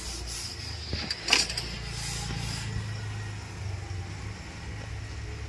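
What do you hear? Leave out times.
Steady low rumble of background noise.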